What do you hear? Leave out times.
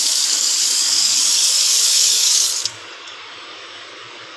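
Water running from a kitchen mixer tap into a stainless-steel sink.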